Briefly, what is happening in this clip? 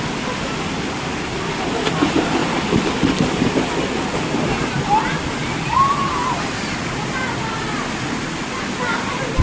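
Swimming-pool ambience: a steady rush and splash of water with children's voices in the background.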